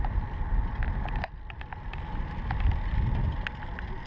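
Wind rumbling on the microphone of a camera riding along on a moving bicycle, with scattered sharp clicks and rattles from the bike on the paved path.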